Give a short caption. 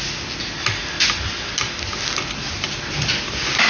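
A lull with scattered soft clicks and ticks close to the microphone.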